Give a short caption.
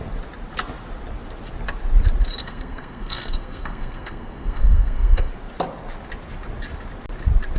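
Socket ratchet clicking as the motor mounting bolts are backed out of the pump's motor stool, with a few ringing metallic clinks of tool on bolt and several dull handling thumps.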